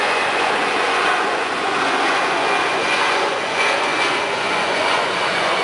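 Boeing C-17 Globemaster III's four turbofan jet engines, a loud steady roar as the transport flies past and banks away.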